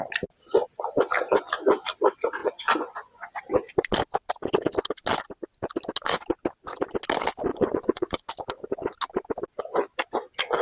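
Close-miked chewing and wet mouth sounds of a man eating khichdi by hand, with a few sharp crunches from bites of fried papad around the middle.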